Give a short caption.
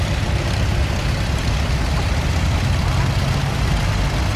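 Vintage Farmall tractor engines running steadily as the tractors drive slowly past, a continuous low rumble.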